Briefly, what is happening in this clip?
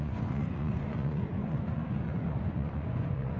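JF-17 Thunder's single Klimov RD-93 turbofan roaring in afterburner for the takeoff roll.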